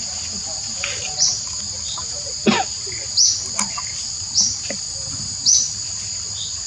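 Steady high-pitched insect drone, two even tones, with a short high chirp repeating about once a second. A sharp knock about two and a half seconds in is the loudest sound, and a smaller click follows a second later.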